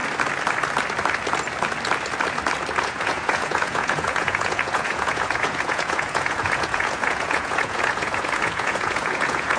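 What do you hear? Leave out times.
Concert hall audience applauding as the last chord of the piece dies away.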